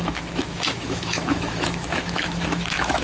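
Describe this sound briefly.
Crispy deep-fried pork knuckle (crispy pata) skin crunching as it is bitten, chewed and broken apart by hand.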